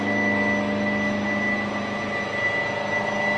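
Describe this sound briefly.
Steady mixed drone of machine tools running in a machine-shop hall.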